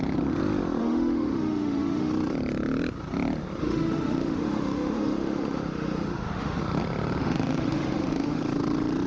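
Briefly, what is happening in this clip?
Dirt bike engine running under load on a trail, its pitch rising and falling with the throttle.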